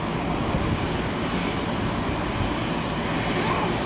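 Boeing 737-800's CFM56-7B jet engines running at taxi idle as the airliner rolls slowly by, a steady even noise.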